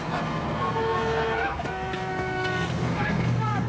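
Car horns honking in busy street traffic: one long horn blast about a second in, then a second, lower-pitched horn held for about a second, over a constant traffic rumble that grows louder near the end.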